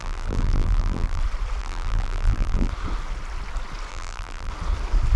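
Wind buffeting the microphone in irregular low gusts, over the steady rush of a shallow mountain stream running over gravel.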